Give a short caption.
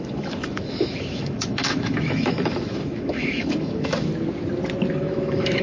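Water lapping and slapping against a small boat's hull, with wind on the microphone and scattered sharp clicks and knocks.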